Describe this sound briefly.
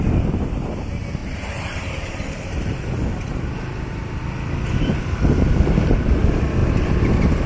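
Road and wind noise from a vehicle driving along a town street.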